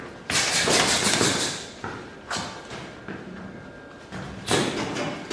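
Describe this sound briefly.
Thuds of low kicks landing on a braced thigh and counter-punches during a partner drill, with footsteps and shoe scuffs on a rubber gym floor.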